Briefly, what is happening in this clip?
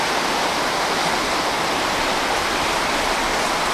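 Mountain stream rushing, a steady, even rush of running water.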